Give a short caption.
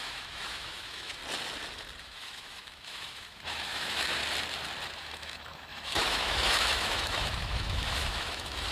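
Thin clear plastic sheeting from a homemade tarp, made from a mattress cover, crinkling and rustling as it is handled and stretched out.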